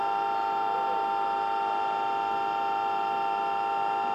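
A departure signal sounding for the Tama Densha: one long, steady chord-like tone held for about five and a half seconds, starting and stopping abruptly.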